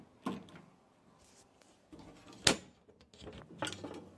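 Side access panel of a UV flatbed printer being unlatched and opened: a few clicks and knocks, the loudest a sharp knock a little under three seconds in, then some clattering near the end.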